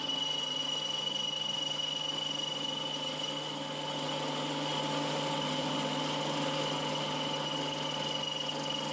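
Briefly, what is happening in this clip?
Metal lathe running at reduced spindle speed while a carbide boring bar cuts the bore of a hard alloy roller blank.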